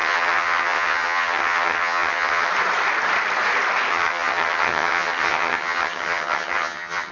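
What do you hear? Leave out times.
An audience applauding at the close of a talk.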